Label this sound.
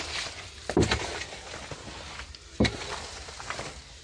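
knocks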